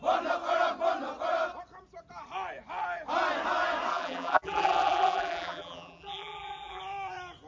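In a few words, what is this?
crowd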